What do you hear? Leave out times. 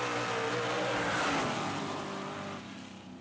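Two small-tire drag racers, a twin-turbocharged Chevrolet S10 pickup and the Mamalon car, running at full throttle off the line.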